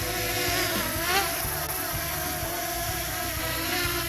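DJI Mini 2 quadcopter's propellers buzzing as it comes down to land, a steady multi-toned hum whose pitch briefly rises and falls about a second in, over a low wind rumble.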